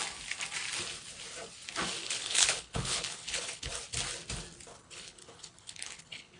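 Hands rubbing and pressing a plastic zip-top bag flat against a plastic shopping bag, a faint, irregular crinkling of plastic as wet marker ink is spread inside. It is a little louder about two to three seconds in and thins out near the end.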